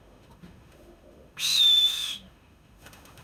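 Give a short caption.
Domestic pigeons cooing faintly and steadily.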